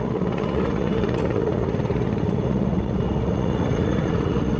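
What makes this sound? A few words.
aircraft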